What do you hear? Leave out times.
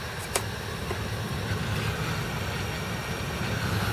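Hot air rework station blowing a steady rush of air with a low hum onto a MOSFET on a motherboard, growing a little louder, while desoldering a MOSFET that has failed short.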